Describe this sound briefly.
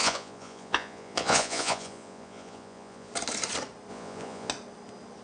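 Spoon scooping flour into a metal measuring cup, with irregular soft scrapes and light taps separated by quiet gaps as each cup is filled, leveled off and tipped into the mixing bowl.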